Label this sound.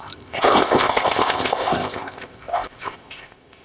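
fish splash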